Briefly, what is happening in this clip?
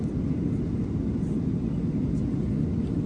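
Steady low roar of a Boeing 777-300ER's cabin in cruise: engine and airflow noise heard from inside the passenger cabin, even throughout.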